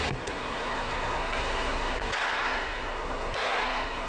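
A sharp knock just after the start, then two swells of rustling and scraping, handling noise from someone moving about in a car's doorway, over a steady low hum.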